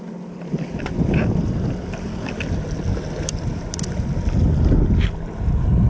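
A boat under way: a steady engine hum, with wind gusting on the microphone in heavy low rumbles, and a few light clicks.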